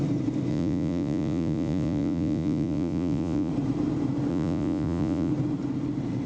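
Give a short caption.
Steady drone of an airliner cabin in flight on descent: engine and airflow noise heard from inside the cabin.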